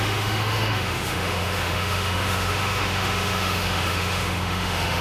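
Car engine running steadily with a low, even drone that settles slightly lower in pitch about half a second in.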